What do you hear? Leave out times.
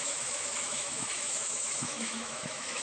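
Steady rain falling, a continuous hiss with scattered small ticks.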